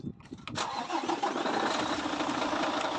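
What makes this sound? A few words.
truck engine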